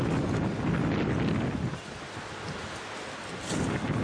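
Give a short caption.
Wind buffeting the microphone in gusts.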